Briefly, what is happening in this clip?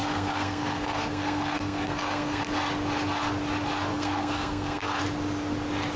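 Kittens' paws and claws scratching and rustling on a fabric bedspread as they play, in irregular soft strokes with a few sharp clicks, over a steady low hum.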